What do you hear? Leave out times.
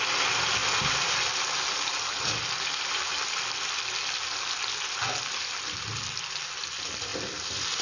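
A few short clicks.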